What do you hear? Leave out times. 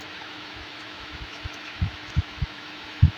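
Irregular soft, dull knocks, in two clusters, as a bottle gourd and kitchen knife are handled against a wooden cutting board while the gourd is peeled, over a faint steady hum.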